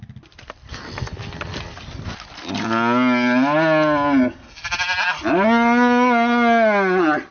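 Newborn calf bawling twice: two long calls, each rising and then falling in pitch, while it is held on a rope. Rustling and small knocks come before the first call.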